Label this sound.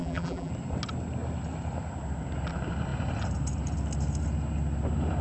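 vehicle engine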